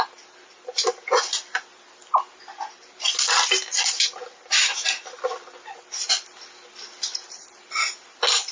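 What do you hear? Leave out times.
Small irregular clicks and rustles of wires and crimp terminals being handled and set into the alligator clips of a helping-hands stand.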